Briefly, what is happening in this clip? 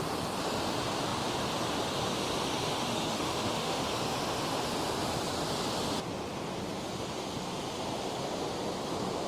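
Rushing water of a brook's waterfalls and cascades, a steady full hiss from the brook running high after days of rain.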